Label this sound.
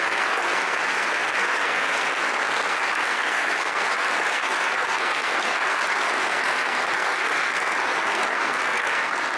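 audience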